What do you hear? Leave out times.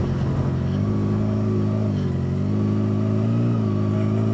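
Motorcycle engine running at low riding speed, its note dipping and rising slightly with small throttle changes.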